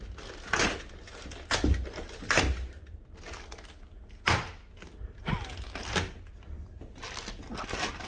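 Foam and plastic packaging being stripped off a bicycle frame: irregular rustling and crinkling, broken by a handful of sharp snaps and clicks.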